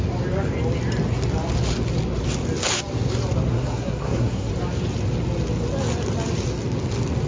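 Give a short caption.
A thin plastic produce bag being pulled off a roll dispenser.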